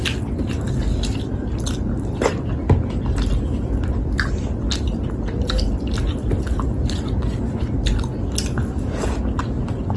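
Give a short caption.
Close-up chewing of a mouthful of rice, dal and fish eaten by hand: wet mouth smacks and many short clicks throughout.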